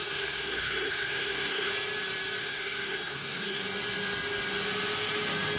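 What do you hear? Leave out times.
Mirarobot S60 micro FPV quadcopter (tiny whoop) in flight, its small motors and propellers giving a steady high buzzing whine whose pitch wavers slightly.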